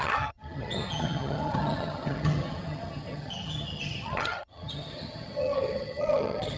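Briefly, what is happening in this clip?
Live game sound of basketball in a school gym: the ball bouncing on the wood floor and the calls of players and spectators, in a hall ambience.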